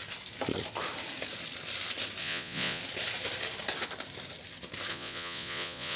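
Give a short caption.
Plastic bubble-wrap pouch crinkling and crackling as it is handled and lifted out of a box tray.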